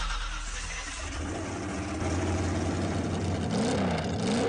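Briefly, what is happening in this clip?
A car engine revving, its pitch climbing and falling several times over a steady low running note.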